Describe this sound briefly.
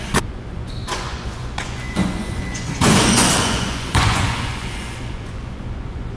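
Basketball impacts in a large echoing gym: a sharp crack.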